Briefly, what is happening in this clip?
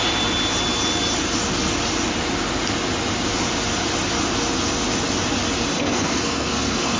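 CNC vertical machining center running with a steady mechanical hum and hiss while its axes are jogged from the handwheel pendant.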